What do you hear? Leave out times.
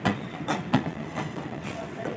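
Indian Railways passenger coaches rolling past on departure: a steady rumble of wheels on rail, broken by frequent, irregular sharp clacks as the wheels cross rail joints.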